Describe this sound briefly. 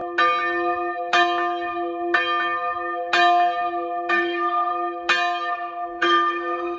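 Single swinging church bell, a 130 kg bell tuned to d2 and cast in 1772 by Carl Jacob Linderberg, rung close up in its belfry to call people to a service.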